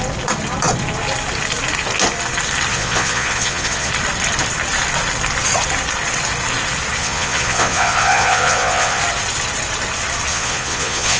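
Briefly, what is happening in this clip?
Sardines, tomato, onion and garlic sautéing in a wok, a steady sizzle.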